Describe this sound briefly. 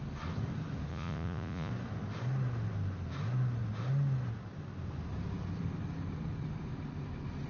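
Chevrolet 454 big-block V8 running at a slightly fast idle, its plug wires now in the correct firing order so it runs smoother on all eight cylinders.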